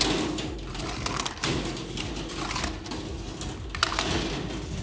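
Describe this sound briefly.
Metal fish tape being paid out from its reel and pushed up inside a hollow drywall wall cavity: irregular clicking, rattling and scraping of the steel tape.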